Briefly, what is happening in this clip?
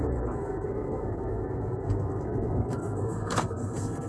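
Car interior while driving slowly on a city street: steady engine and road rumble.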